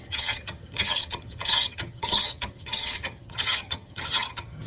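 Pass-through ratchet clicking in short bursts, about one every two-thirds of a second, as it is swung back and forth by hand to run the 19 mm nut down onto the upper ball joint stud. The stud is held still with an 8 mm wrench.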